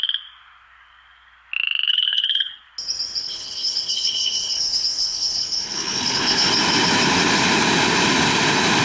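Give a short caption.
A frog calling: short, rapidly pulsed calls that rise slightly in pitch.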